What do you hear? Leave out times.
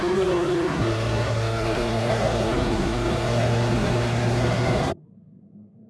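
Supercharged methanol-fuelled big-block V8 (430 ci Dart block, 8-71 blower) heard from inside the cockpit at speed: loud, its pitch climbing slowly.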